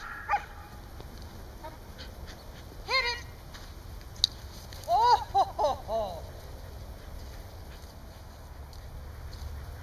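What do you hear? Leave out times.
Australian Shepherd barking and yipping in short, scattered calls during an agility run.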